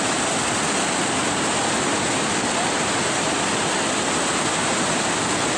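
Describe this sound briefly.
Whitewater rapids of an artificial slalom course rushing steadily, an even water noise with no break.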